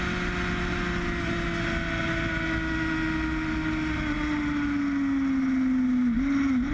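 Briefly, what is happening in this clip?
Sportbike engine heard on board at track speed over a steady rush of wind. The engine note drops.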